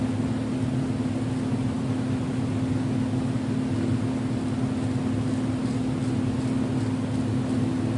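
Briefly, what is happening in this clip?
Kamisori straight razor scraping through about a week of neck stubble.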